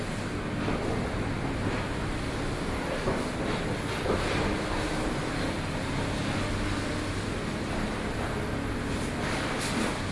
New Taipei City, Taiwan - Construction
9 November 2012